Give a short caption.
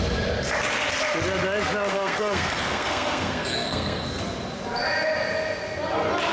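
Basketball bouncing on a hardwood gym floor during play, with players' shouts and calls ringing in the echoing sports hall.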